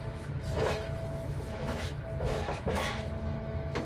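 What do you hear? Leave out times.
Hitachi excavator's diesel engine running steadily with a steady whine, while its demolition shear works steel antenna mast sections: a string of irregular metal clanks and scrapes.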